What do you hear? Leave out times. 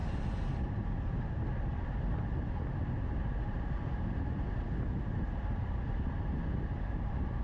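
Wind rushing over the helmet or handlebar camera's microphone as a road bike descends at speed, with a steady whirr underneath.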